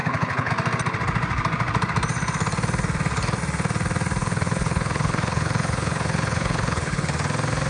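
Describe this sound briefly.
Predator single-cylinder small engine on a drift trike, running with an open exhaust pipe at a rapid, even firing beat.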